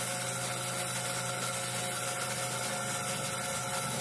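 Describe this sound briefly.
Mini metal lathe running with a steady motor whine while turning an aluminium rod.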